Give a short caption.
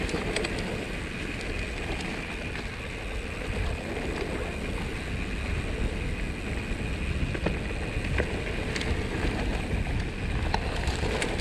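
Wind buffeting an action camera's microphone while a mountain bike rides down a rough trail, with scattered clicks and rattles from the bike over the ground.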